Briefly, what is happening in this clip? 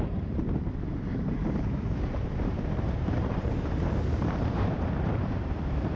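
Subaru WRX's turbocharged flat-four engine and tyres under hard driving, mixed with heavy wind buffeting on the microphone.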